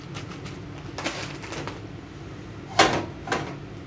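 Foil-lined lachha semai packet rustling in short bursts as dry vermicelli is shaken out into a glass bowl, then two sharp knocks about three seconds in, half a second apart.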